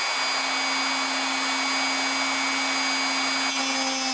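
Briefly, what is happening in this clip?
Dremel rotary tool with a cutoff wheel running at high speed, grinding a slot into a stripped steel pocket-clip screw head.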